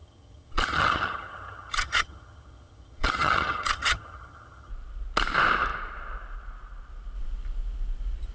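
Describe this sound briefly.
Three shots from a Mossberg 500 .410 pump-action shotgun firing quarter-ounce slugs, each with a ringing echo afterwards.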